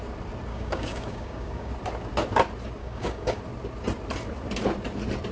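Kitchen utensils clinking and rattling against each other as a hand rummages through a crowded utensil drawer, in a run of irregular knocks and clatters.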